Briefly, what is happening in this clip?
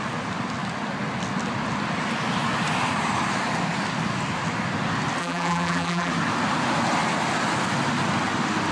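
Steady rushing noise of a bicycle ride, mixed with traffic noise from a nearby road.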